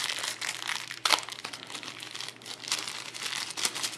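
Plastic packaging crinkling and crackling as it is unwrapped from a coiled micro USB power cord, with one sharper crackle just under one and a half seconds in.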